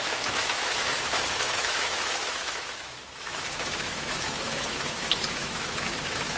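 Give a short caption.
Steady rain falling, a dense hiss with scattered sharp drop ticks.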